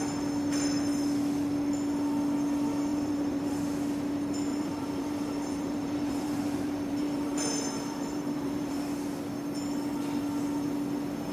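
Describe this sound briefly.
Steel tube-drawing line running.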